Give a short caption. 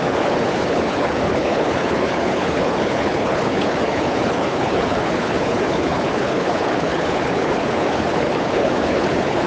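Flowing river water rushing steadily, an even noise with no breaks.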